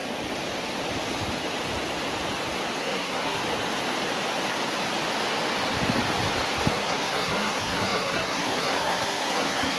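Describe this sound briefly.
Steady rush of a shallow mountain stream running over stones.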